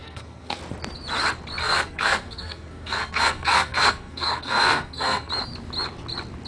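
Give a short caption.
Power drill driving screws through MDF speaker rings into a door panel, run in many short trigger pulses with a high motor whine, in two runs with a short pause between.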